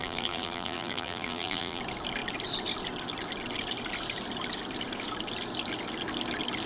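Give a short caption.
Water from a tiered garden fountain trickling and splashing steadily over the tier edges into the basins.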